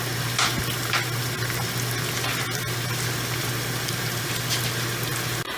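Saucepan of water at a rolling boil: faint, steady bubbling, with two short clicks about half a second and a second in.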